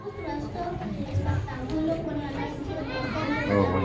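Children's voices, several talking at once.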